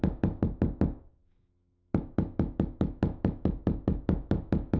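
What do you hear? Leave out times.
A few scattered clicks.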